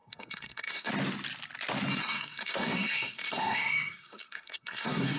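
Shotgun fired several times in quick succession at steel knockdown targets, each blast followed by the steel plates clanging and ringing.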